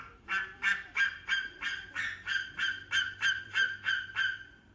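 A rapid, even series of about thirteen loud honking calls, roughly three a second, which stops shortly before the end.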